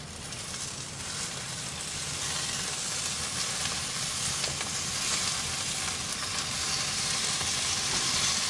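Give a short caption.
Strips of bacon sizzling in a cast-iron pan over an open wood fire.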